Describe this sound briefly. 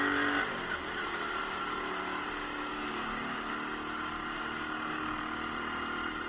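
Romet Ogar Caffe 125's 125 cc single-cylinder engine running under way.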